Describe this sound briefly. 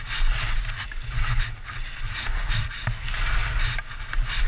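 Skis scraping and swishing through snow on a downhill run, in uneven surges with the turns, over a low rumble of wind buffeting the helmet-mounted camera.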